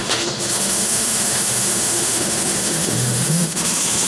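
Sunmight 800-grit flexible sandpaper on a hand block lightly rubbing over a metallic basecoat, a faint steady scratchy rubbing, sanding out a halo caused by rough sealer underneath. A brief low hum sounds about three and a half seconds in.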